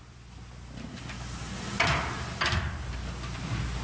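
Two sharp knocks about half a second apart, the first the louder, echoing in a large hall over a low rumble that builds in the first two seconds.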